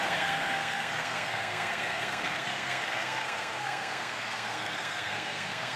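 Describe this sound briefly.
Stadium crowd cheering for a home touchdown: a steady wash of crowd noise that slowly dies down.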